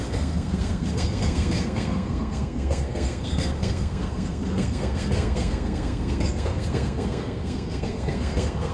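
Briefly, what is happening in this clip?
Freight train of container wagons passing close at speed.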